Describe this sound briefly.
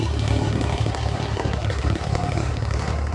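Ford 3600 tractor's three-cylinder diesel engine running steadily under load while pulling a disc harrow through ploughed soil.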